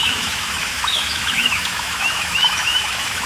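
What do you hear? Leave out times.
Steady rush of a flowing stream.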